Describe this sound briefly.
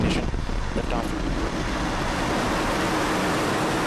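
Falcon 9 rocket lifting off: the steady, dense noise of its nine first-stage Merlin engines at full thrust.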